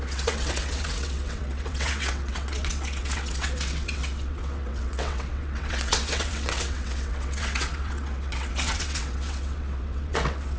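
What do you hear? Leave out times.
Plastic shrink wrap crinkling and crackling as it is cut and peeled off sealed trading-card boxes, with scattered clicks of the cardboard boxes being handled, over a steady low hum.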